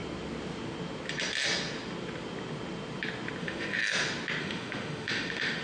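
Scattered metallic clinks and taps as steel bolts are handled and set by hand into the aluminium crankcase halves of a Polaris 700 engine, with a couple of louder clatters near the start and in the middle.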